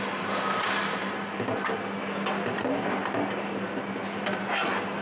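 Vending machine's hinged delivery flap being pushed open and a hand feeling around in the pickup bin: scattered light clicks and taps of plastic, over a faint steady low hum.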